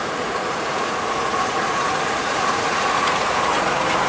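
A 1936 Chevrolet pickup's transplanted 2.5-litre four-cylinder engine running as the truck rolls slowly forward, growing slightly louder as it comes closer.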